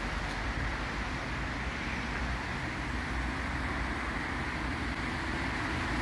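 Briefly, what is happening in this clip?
Steady road traffic noise: cars and other vehicles passing on a road, a continuous wash of tyre and engine sound.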